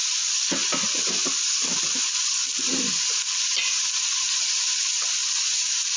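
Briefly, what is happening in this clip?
Sliced onions sizzling steadily as they fry in oil in a pot.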